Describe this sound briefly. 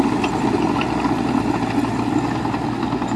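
Heavy diesel earthmoving machinery running with a steady low engine drone.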